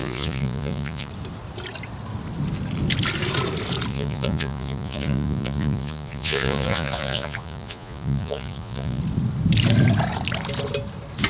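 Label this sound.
water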